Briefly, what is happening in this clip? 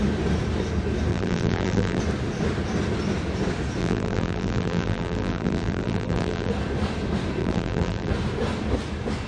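BNSF freight cars rolling past, with a steady rumble of steel wheels on rail.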